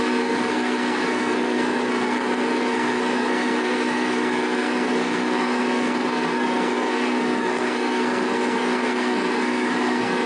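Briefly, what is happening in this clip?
Steady, loud drone of running ship engine-room machinery, made of several held tones that do not change, with a few faint clicks now and then.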